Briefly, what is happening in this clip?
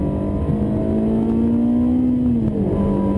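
Ferrari 360 Modena's mid-mounted V8 accelerating, heard from inside the cabin.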